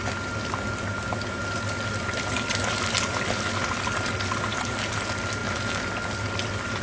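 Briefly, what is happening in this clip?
Pork runners (bulaklak) deep-frying in a panful of hot oil: a steady sizzle and bubbling with scattered crackling pops.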